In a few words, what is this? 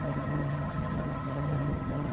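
outboard motor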